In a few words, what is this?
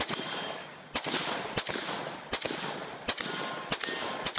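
rifle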